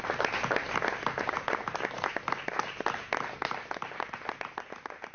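Audience applauding: a dense patter of many hands clapping, growing quieter over the last couple of seconds.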